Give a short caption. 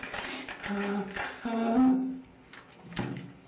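A man's wordless vocal outburst.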